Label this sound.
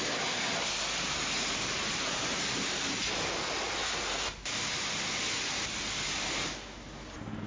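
pressure washer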